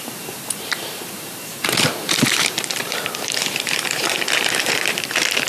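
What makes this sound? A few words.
plastic wrapper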